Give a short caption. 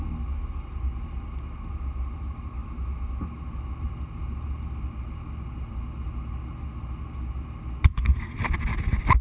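Jeep Wrangler JK driving a dirt trail: a steady low engine and drivetrain rumble.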